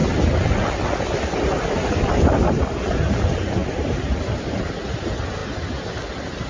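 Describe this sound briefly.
Steady rushing noise of a tropical cyclone's storm: heavy rain and wind, with floodwater running across the road, and a low rumble underneath, swelling slightly a few times.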